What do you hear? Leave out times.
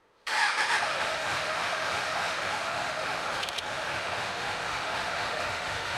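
A few faint clicks.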